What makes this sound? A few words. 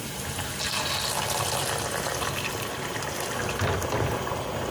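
pouring water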